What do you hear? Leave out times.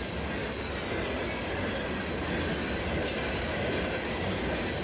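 Canadian National freight train's cars rolling steadily past, wheels clacking in a continuous stream over the rail joints, with a faint high wheel squeal now and then.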